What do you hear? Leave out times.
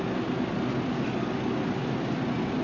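Steady hum and rumble of refrigerated display coolers and store ventilation, with several constant low tones.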